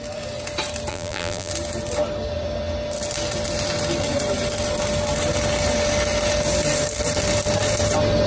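Stick-welding arc crackling and sizzling steadily as a bead is laid on a steel truck wheel rim, growing louder about two and a half seconds in, with a steady faint tone underneath.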